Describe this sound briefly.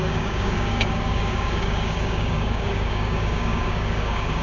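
Komatsu PC2000 hydraulic excavator's diesel engine running steadily under load through its dig-and-swing cycle, a heavy low rumble whose engine note steps up and down in pitch as the hydraulics work.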